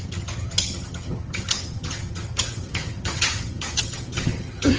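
Irregular sharp plastic clicks, a few a second, from handling a Glock 19X airsoft pistol magazine as its 0.36 g plastic BBs are pushed out and drop.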